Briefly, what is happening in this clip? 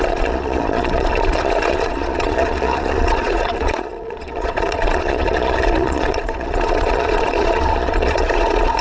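Mountain bike riding fast down a dirt trail, heard from a camera on the bike or rider: continuous rattling and knocking of the bike over bumps and roots, tyres on dirt, and wind buffeting the microphone.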